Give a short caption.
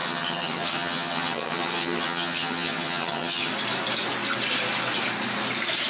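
Kitchen tap running into a stainless steel sink and a pot while clusters of octopus eggs are rinsed by hand under the stream, the water splashing over hands and eggs.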